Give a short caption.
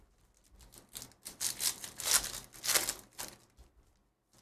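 Foil trading-card pack wrappers being torn open and crinkled by hand, in several short bursts.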